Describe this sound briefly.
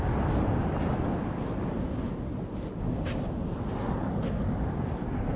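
Small Mediterranean waves washing onto the beach, with wind buffeting the microphone in a steady low rumble. A few faint sharp ticks sound over it.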